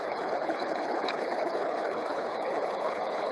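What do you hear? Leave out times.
River water rushing steadily through and around a metal gold sluice box.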